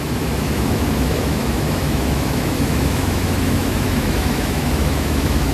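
A steady, even rushing noise with nothing standing out from it.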